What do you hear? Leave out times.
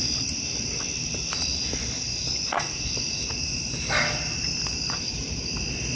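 Steady chorus of night insects trilling at two high pitches.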